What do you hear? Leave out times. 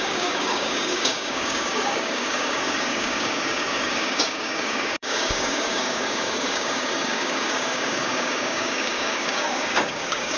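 Metalworking machine running steadily while machining a steel kingpin under coolant: an even, hissing machine noise.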